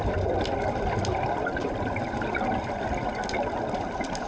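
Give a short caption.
A scuba diver's exhaled regulator bubbles, heard underwater through a GoPro's waterproof housing.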